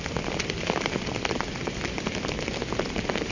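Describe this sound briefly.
Steady rain falling, many single drops ticking sharply over a constant hiss.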